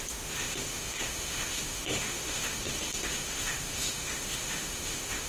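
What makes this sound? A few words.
clock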